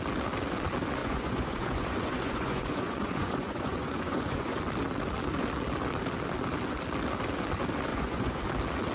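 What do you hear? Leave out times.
Heavy rain falling, a dense steady patter.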